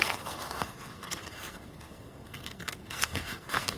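Scissors snipping through scrunched kraft packaging paper, with the paper crinkling as it is handled. The snips and rustles come in short runs, with a brief lull about halfway through.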